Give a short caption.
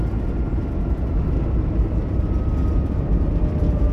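Bristol RELH6L coach's rear-mounted Leyland O.680 six-cylinder diesel engine running under way, heard from inside the saloon as a steady rumble.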